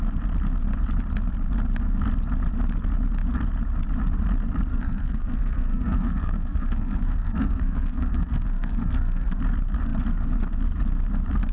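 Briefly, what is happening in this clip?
Wind buffeting the microphone of a bike-mounted camera on a moving road bicycle, mixed with tyre noise on tarmac: a loud, steady rumble.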